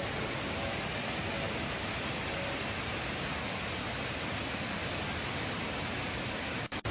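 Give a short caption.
Rushing whitewater of a swollen, muddy river and waterfall in flood.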